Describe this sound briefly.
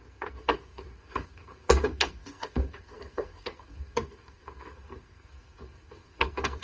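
Scattered light clicks and taps of plastic parts and wire connectors being handled and plugged in inside the open housing of a Krups Barista EA9010 coffee machine.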